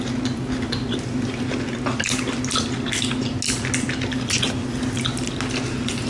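A person biting and chewing a bite of apple crunch pie cookie, close to the microphone: faint, irregular mouth clicks, a few sharper ones in the middle, over a steady low hum.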